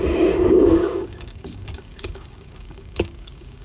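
A pen scratching on paper for about the first second, then five or six light, sharp ticks at uneven intervals as the pen is handled.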